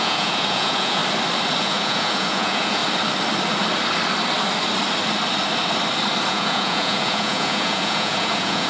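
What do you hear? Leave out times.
Westland Sea King Mk 41 helicopter running on the ground, its twin turboshaft engines and rotor making a loud, steady noise that does not change.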